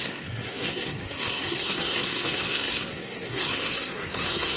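Old cylinder-arm bag sewing machine (mesin cangklong) stitching through four layers of fabric. It runs in spurts, stopping briefly about three seconds in before stitching on.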